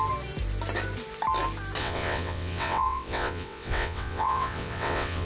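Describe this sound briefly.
Chopped garlic sizzling in hot cooking oil in a metal wok, stirred with a metal ladle that scrapes and clicks against the pan.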